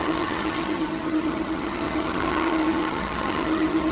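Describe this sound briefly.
Rolls-Royce Trent 1000 turbofan engines of a Boeing 787-8 running at taxi idle as the airliner rolls along the taxiway. The engines give a steady whine with one constant tone and fainter higher tones over a rushing noise.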